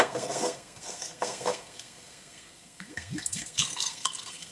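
Soy sauce poured from its bottle into a plastic measuring cup, about three seconds in: a few glugs rising in pitch as the cup fills. Before the pour, two short clatters of the cup and bottle being handled.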